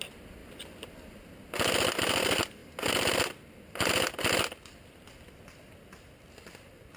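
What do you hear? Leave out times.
Airsoft replica firing on full auto in four close, loud bursts, each a rapid rattle of shots.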